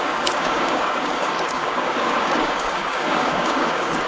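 River water flowing steadily past a gravel shore, a low even rushing with a few faint high ticks.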